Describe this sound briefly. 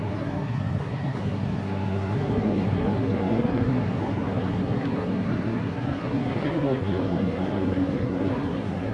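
A steady low motor hum from a vehicle running.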